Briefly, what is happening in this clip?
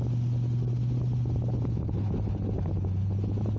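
Four-wheel-drive vehicle's engine pulling steadily while driving.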